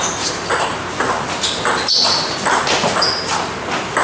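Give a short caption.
Table tennis rally.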